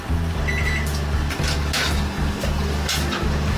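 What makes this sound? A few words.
microwave oven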